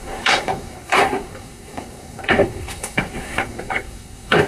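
Several sharp metallic clicks and knocks from handling a steel electrical cabinet: its door being pressed shut and the quarter-turn latch turned. The clicks are spread out, with the loudest near the start and one near the end.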